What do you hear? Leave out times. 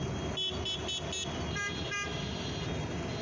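A convoy of farm tractors passing with diesel engines running, horns honking over them.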